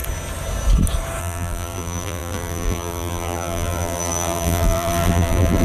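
A steady engine drone with a faint whine, growing louder over the last couple of seconds as it passes.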